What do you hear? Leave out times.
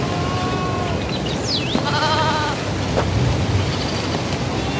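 Goats bleating, about half a dozen short calls spread out.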